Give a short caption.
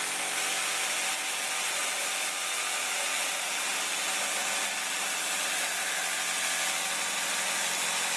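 Ridgid R86447 18V cordless one-handed reciprocating saw running steadily as its stock blade saws through a 2x4.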